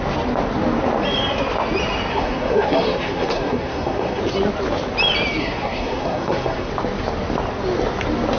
Katasekaigan, Fujisawa-shi, Kanagawa-ken, Japonia - Enoshima station
A sunny sunday next to the Enoshima train station, a beloved weekend refuge for all of Tokyo.
Fujisawa-shi, Kanagawa-ken, Japan, 15 March